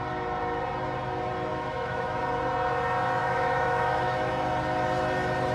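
Air horn of an approaching CSX GE ES44AH freight locomotive sounding one long blast of about six seconds, several tones at once in a steady chord, starting and stopping abruptly.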